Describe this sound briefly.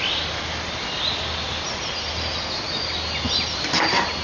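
Kitchen knife cutting through a tomato onto a plastic cutting board.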